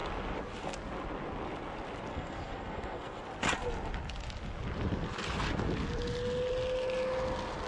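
Onewheel GT-S self-balancing electric board riding over asphalt: a steady rumble of the tyre and wind buffeting the microphone, with the hub motor's thin steady whine at the start and again for the last couple of seconds. A single sharp click about three and a half seconds in.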